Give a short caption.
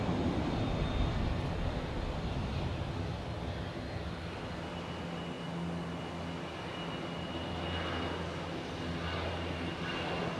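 Jet airliner engines during a takeoff: a steady rumble with a high whine that slowly falls in pitch, and a few brief louder swells.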